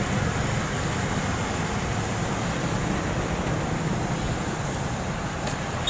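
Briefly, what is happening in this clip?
Motorcycle on the move, heard from the rider's seat: steady engine and road noise, with traffic around.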